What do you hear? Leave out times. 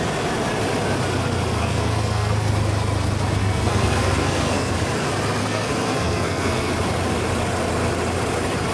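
Kawasaki Ninja 250 motorcycle engine running under way, its note rising and falling with the throttle, over steady wind rush.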